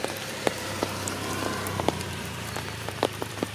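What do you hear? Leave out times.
Rain falling, heard as a steady hiss full of irregular sharp drop impacts.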